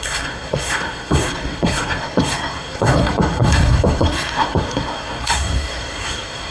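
A spanner working a 24 mm cone lock nut up a caliper-bracket bolt, with a hex key holding the bolt head: a run of light metal clicks and knocks about two a second, with one sharper click near the end.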